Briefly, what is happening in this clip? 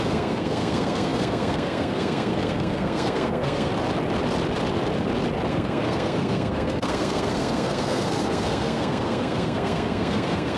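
Strong high wind blowing hard across the microphone: a loud, steady rush of wind noise.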